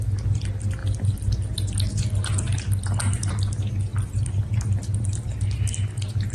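A cat and two kittens lapping a creamy liquid treat from a plate and bowl: quiet, irregular wet licking clicks over a steady low hum.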